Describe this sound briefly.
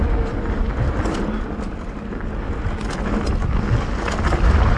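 Wind buffeting an action camera's microphone during a fast mountain-bike descent on a dirt trail, with tyres rolling over the ground and frequent small rattles and clicks from the bike.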